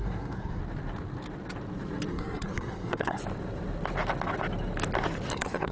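Antique Kienzle Vienna wall clock movement ticking faintly. From about halfway it is overtaken by a run of louder, sharp, irregular clicks and knocks.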